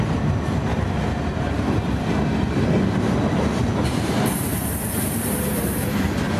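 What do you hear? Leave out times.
CSX freight train's covered hoppers and tank cars rolling past close by, a steady rumble with wheels clicking over the rail joints.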